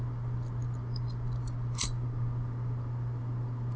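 A single sharp computer mouse click about halfway through, with a few faint ticks before it, over near silence and a faint steady low hum.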